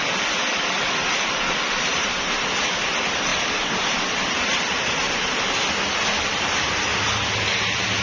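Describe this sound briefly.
Steady, even noise of rope-workshop machinery running, including a belt-driven electric winding reel spinning cotton charpai rope into hanks, with no rhythm or clear pitch to it.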